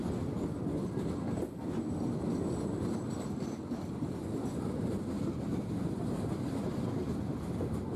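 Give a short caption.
Loaded coke hopper cars of a freight train rolling past close by: a steady rumble of steel wheels on rail with clicking over the rail joints.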